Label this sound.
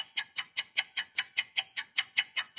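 clock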